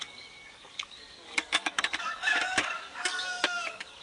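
A rooster crowing, a pitched call held at a steady pitch in the second half, mixed with a run of sharp clicks and clinks of a metal fork and spoon against a plate.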